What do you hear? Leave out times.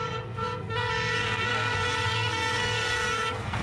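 Pakistan Railways ZCU 30 diesel-electric locomotive hauling an express train.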